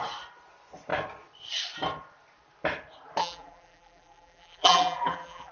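A spatula knocking and scraping against a metal wok as cooked winter melon is scooped out onto a plate: a run of sharp clanks with a brief metallic ring, the loudest at the start and about five seconds in.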